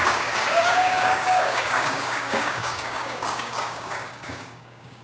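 Congregation applauding, with a voice or two over the clapping; the applause dies away about four and a half seconds in.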